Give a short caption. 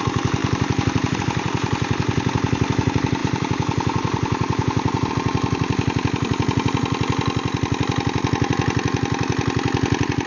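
Single-cylinder diesel engine of a shallow-machine irrigation pump running steadily at a fast, even firing rate, over the splash and rush of the pump's water jet crashing back onto the pond surface. The jet is churning the pond to aerate the water for the fish.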